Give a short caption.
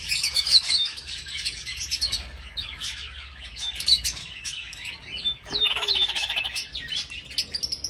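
A flock of small parrots chirping and chattering in an aviary.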